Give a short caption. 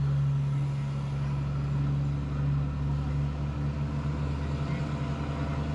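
A heavy vehicle's engine running at idle close by: a steady, loud, low hum.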